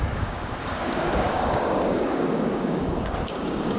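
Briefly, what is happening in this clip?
Wind buffeting a handlebar-mounted action camera's microphone while cycling, with tyre rumble and small rattles from the bike. Road traffic passes alongside.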